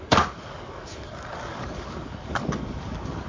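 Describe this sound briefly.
Skateboard wheels rolling over pavement and polished stone ledges, with repeated sharp cracks of boards popping and landing.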